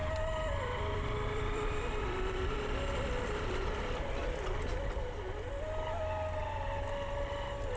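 Motorcycle engine running over a loud low rumble of wind and road noise while riding down a slippery dirt hill track, its note rising and falling.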